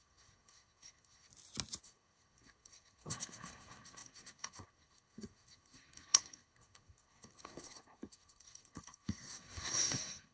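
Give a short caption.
Round ink blending tool rubbing and dabbing ink over a small paper print on a cutting mat, distressing it to look old: faint, irregular scratchy swishes and light taps.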